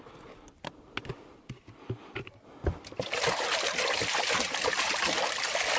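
Water splashing as a cutting board is rinsed. The splashing starts about two and a half seconds in, runs for about three seconds and stops abruptly; a few light clicks and knocks come before it.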